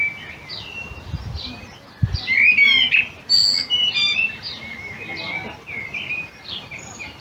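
Birdsong background track: several small birds chirping and singing in short, high phrases, busiest near the middle. A soft low thump comes a little before the middle.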